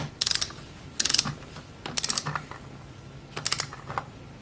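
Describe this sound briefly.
Ratchet of a socket wrench clicking in short, irregular bursts of a few clicks each as a cylinder head nut is run down toward 15 newton metres, the first stage of the head torque sequence.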